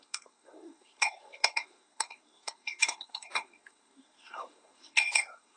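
A metal spoon clinks against a glass mug as curd is scooped out and eaten: a series of sharp clinks, the loudest near the end, with soft mouth sounds between.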